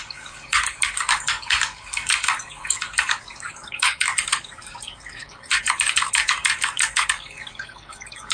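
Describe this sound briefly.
Clicky blue-switch keys of an HP GK100 mechanical keyboard being pressed in quick runs of clicks, with short pauses between the runs.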